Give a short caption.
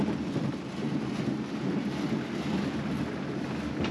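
Small kiddie roller coaster train running around its track, its wheels rattling steadily with scattered sharp clacks.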